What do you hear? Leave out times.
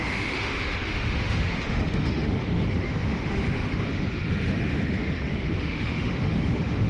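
Wind buffeting the microphone over small waves washing onto a pebble beach, with faint voices in the background.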